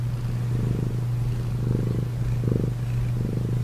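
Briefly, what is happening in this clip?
Tabby cat purring close up.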